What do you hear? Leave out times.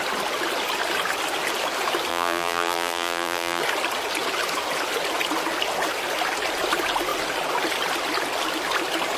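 Running, trickling water.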